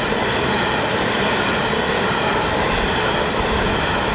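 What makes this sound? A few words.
coal train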